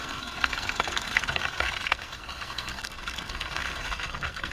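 Trail dirt bike engine running as it is ridden over a rough dirt track, with scattered clicks and knocks through the run.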